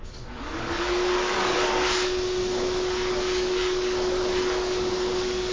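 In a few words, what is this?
electric motor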